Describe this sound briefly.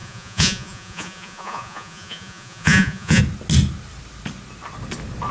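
Walnuts cracked with a pestle struck against the lid of a brass mortar: quick runs of three to five sharp knocks, six runs in all, with quieter clicking of shells being picked apart between them.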